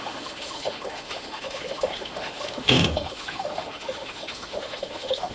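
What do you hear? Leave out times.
A thin stream of water trickling and splashing from a wooden trough into a log channel, steady throughout.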